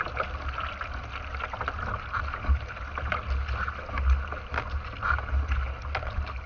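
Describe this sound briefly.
Water splashing and rushing along the hull of a racing kayak as it is paddled.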